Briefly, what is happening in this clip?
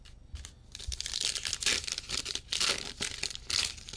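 Hands tearing open and crinkling foil trading-card packs and handling the cards: a string of short crackling rustles.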